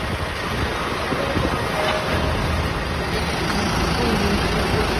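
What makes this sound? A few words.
wind noise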